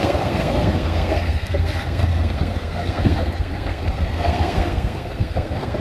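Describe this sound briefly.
Wind buffeting the microphone over small waves washing at a boat ramp, swelling in several gusts.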